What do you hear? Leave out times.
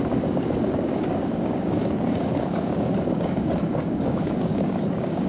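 Rolling suitcase wheels rattling over cobblestone and brick paving, a steady dense rattle.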